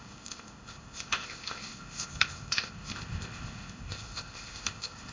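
Light, irregular clicks and taps of a metal bolt and brake caliper being handled and finger-tightened onto the fork.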